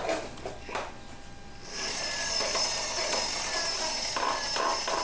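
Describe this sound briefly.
Plastic toy vehicles clicking and knocking against each other in a cardboard box as one is handled and lifted out.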